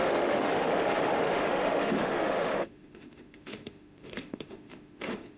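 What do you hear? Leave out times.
Steam express train rushing past at speed.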